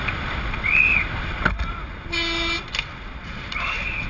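Rushing wind and rolling noise from a downhill bike speeding down a paved street, with a sharp knock a little before halfway. A horn sounds in one short steady blast just past halfway.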